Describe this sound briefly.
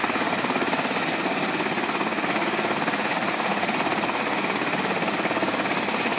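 Westland Sea King Mk 41 helicopter, with its twin Rolls-Royce Gnome turboshafts and main rotor at take-off power, lifting off and climbing overhead. The loud engine and rotor noise is steady throughout.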